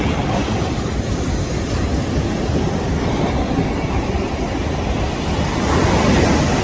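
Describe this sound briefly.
Small surf waves breaking and washing up a sandy beach.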